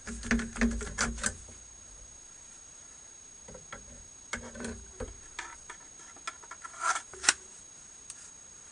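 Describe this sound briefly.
Old wooden-handled limb clippers being handled and worked.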